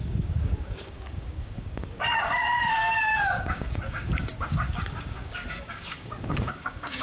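A rooster crows once, starting about one and a half seconds in and lasting about a second and a half, followed by fainter short clucking notes.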